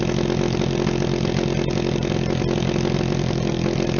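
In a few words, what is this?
motorcycle engine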